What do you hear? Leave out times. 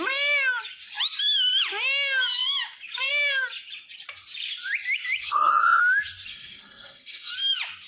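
Indian ringneck parakeet calling.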